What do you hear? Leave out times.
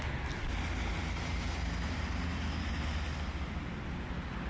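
Steady low rumble of distant road traffic in the open air.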